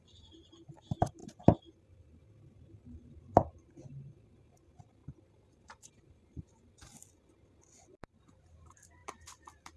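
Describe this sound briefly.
Scattered sharp clicks and taps from a cardboard box being handled.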